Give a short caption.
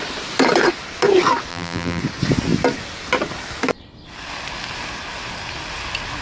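A metal ladle knocking and scraping against a steel pan as chopped vegetables are stirred.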